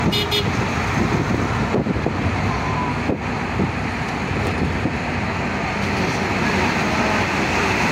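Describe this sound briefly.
Steady road traffic noise on a busy highway, heard from a moving vehicle: a continuous rush of engines and tyres, with trucks passing close by.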